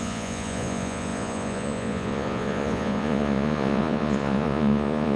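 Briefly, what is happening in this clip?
An electric locomotive hauling passenger coaches comes through an underground station tunnel, its rumble growing steadily louder, with a steady low hum that strengthens as it nears.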